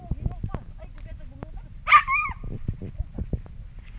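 A dog gives one short, high yelp about two seconds in. Around it come scattered scrapes and rustles of hands digging in soil and dry leaves.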